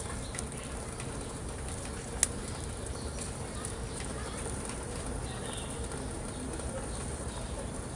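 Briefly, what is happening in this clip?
Small wood fire burning in a tin-can stove under a pot, giving a few sharp crackles over a steady high-pitched hiss.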